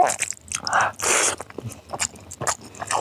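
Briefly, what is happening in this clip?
Close-miked open-mouthed chewing of a handful of rice and chicken curry, a steady run of wet smacking and clicking mouth sounds.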